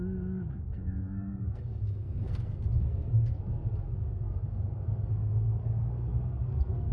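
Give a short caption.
Articulated lorry's diesel engine running at low speed, heard from inside the cab as a steady low rumble.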